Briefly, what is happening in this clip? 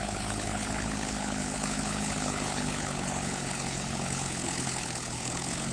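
Mahindra 475 DI tractor's four-cylinder diesel engine running hard under heavy load as it hauls a fully loaded trolley out of a pit.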